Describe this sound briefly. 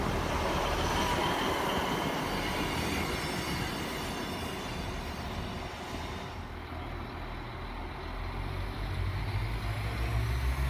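Class 158 diesel multiple unit approaching and rolling slowly past close by, its diesel engines and wheels on the rails growing louder as it comes alongside.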